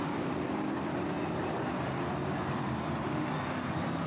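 Several BriSCA F1 stock cars' V8 engines running together as the cars lap the track: a loud, steady drone.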